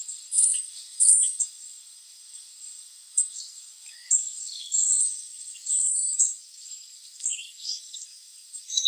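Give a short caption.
American robin nestlings begging from the nest, a run of short, thin, high-pitched peeps that come in bunches.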